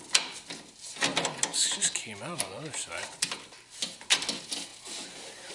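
Vise-grip locking pliers working a stuck screw out of a steel door, giving several sharp metal clicks and scrapes; a man's voice mutters between them.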